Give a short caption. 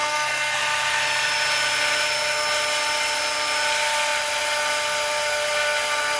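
Radio-controlled 500-size BO-105 scale helicopter with a four-blade main rotor flying passes.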